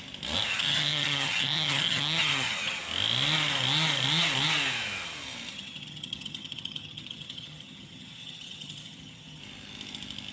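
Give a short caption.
Two-stroke chainsaw started and run up: a few revs.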